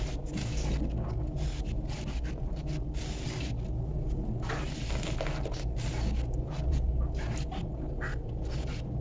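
Wet foam kitchen sponge squelching and scrubbing against a bar of homemade soap, working up a lather in short, irregular strokes over a steady low hum.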